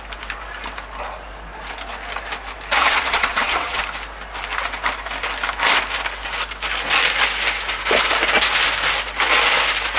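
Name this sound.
paper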